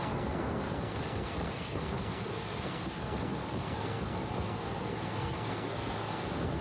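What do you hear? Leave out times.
Motorboat running at speed over open water: a steady engine drone under rushing water, with heavy wind noise buffeting the microphone.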